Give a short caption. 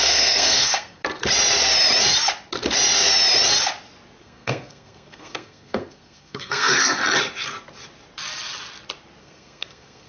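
Cordless drill boring dowel holes through the metal guide of a doweling jig into a wooden board.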